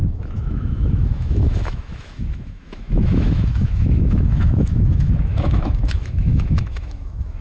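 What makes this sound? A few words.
footsteps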